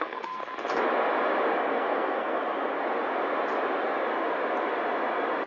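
FM two-way radio static: a loud, steady hiss from the VHF transceiver as it receives the repeater's signal, cutting off abruptly near the end as the signal drops and the squelch closes.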